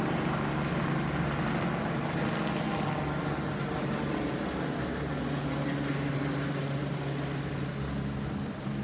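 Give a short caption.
Firefighting helicopter flying low overhead with a bucket slung on a long line.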